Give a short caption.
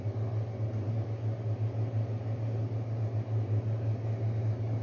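Iron tawa, held upside down over a gas-burner flame to roast a naan, knocking and scraping now and then against the stove's metal grate as it is tilted and turned: about seven separate sharp clinks. A steady low hum runs underneath.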